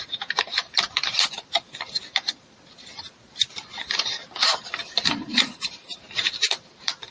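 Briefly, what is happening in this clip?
Origami paper crackling and rustling as it is folded and pressed by hand, in scattered crisp crinkles and clicks.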